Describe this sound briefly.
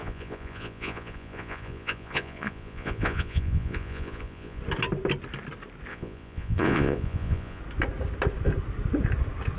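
Scattered light metallic clicks and scrapes as a screwdriver works the return springs off a tractor's disc-brake actuator assembly.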